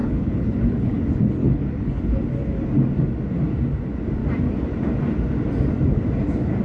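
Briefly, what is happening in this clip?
Subway train running along the tracks, heard from inside the car: a steady low rumble.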